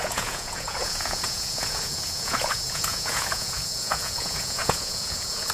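Footsteps and branches rustling and snapping as people push through dense brush, with scattered twig clicks. A steady high-pitched insect chorus swells in about a second in and keeps on.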